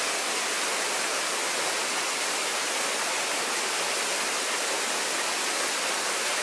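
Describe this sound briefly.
Waterfall pouring over rock ledges into a plunge pool on a mountain creek: a steady, even rush of falling and splashing water.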